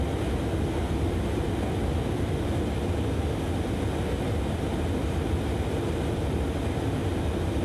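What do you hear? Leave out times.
Steady low rumble of jet engines and rushing air heard from inside a KC-135 tanker in flight.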